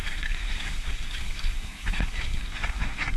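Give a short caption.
Mountain bike riding fast down a dirt trail: tyres running over dirt and roots.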